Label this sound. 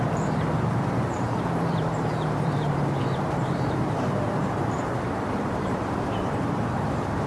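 outdoor ambience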